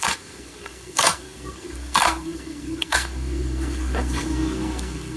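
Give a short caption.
Thick chocolate-coloured slime being stretched and poked with fingertips, giving a string of short, sharp squelching pops and clicks as the fingers press into it and pull out.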